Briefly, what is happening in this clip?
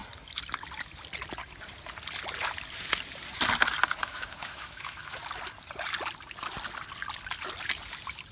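Shallow muddy water sloshing and splashing in small irregular splashes as hands and a hoe work through the mud.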